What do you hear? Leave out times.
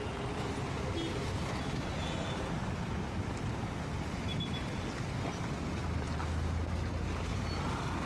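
Steady city street traffic: motorcycles, cars and auto-rickshaws running past.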